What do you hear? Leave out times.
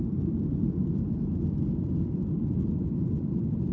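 Airliner cabin noise heard from a window seat: a loud, steady, low rumble of the engines and airflow.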